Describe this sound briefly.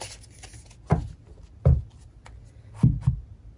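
A deck of oracle cards being handled on a cloth-covered table: a few soft taps and card rustles.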